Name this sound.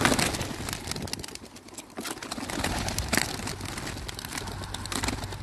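pigeon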